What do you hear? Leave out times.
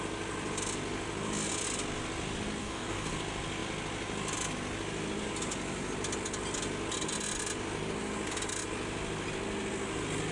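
Kubota MU5502 tractor's 50 hp diesel engine running steadily under load while pulling a plough, with occasional short clicks and knocks over it.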